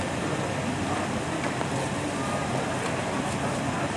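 Steady low street rumble, like idling vehicles or traffic, with faint indistinct voices in the background.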